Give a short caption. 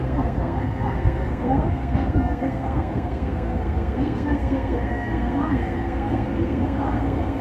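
Cabin noise inside a JR East E231 series electric commuter train under way: steady rumble of wheels on rail.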